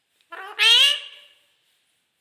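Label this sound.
parakeet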